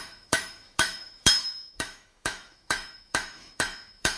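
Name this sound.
hammer on anvil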